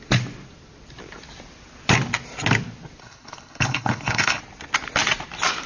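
Hard plastic clicks and clunks as the clear dust bin of a Dyson upright vacuum is handled and clipped back onto the machine, with the motor off. The clicks come in short clusters, the sharpest near the end.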